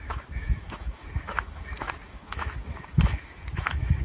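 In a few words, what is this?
footsteps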